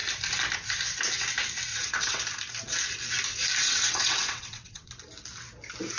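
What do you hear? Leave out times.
A man chugging water from a plastic bottle: gulping and sloshing, with the bottle crinkling and clicking as it empties.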